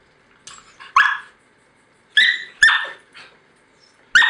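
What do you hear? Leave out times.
Jack Russell–beagle cross (jackabee) whining in short high squeaks, with a run of light clicks.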